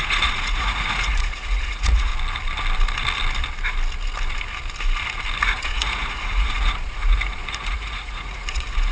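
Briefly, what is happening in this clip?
Mountain bike rattling and crunching over a loose, rocky dirt trail, with wind rumbling on a helmet-mounted camera's microphone.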